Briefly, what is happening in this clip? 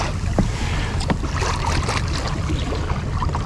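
Wind on the microphone and water lapping against a fishing kayak's hull, a steady low rumble with scattered light clicks and knocks.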